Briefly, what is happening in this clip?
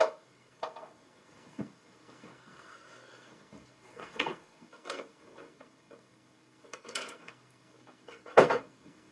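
Irregular light clicks, taps and knocks of painting tools being handled as a filbert brush is picked out and put to work: brush handles and tools tapping against the palette and containers.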